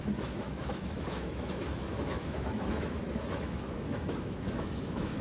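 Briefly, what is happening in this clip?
Freight cars of a train rolling past steadily, their steel wheels rumbling and clicking on the rails.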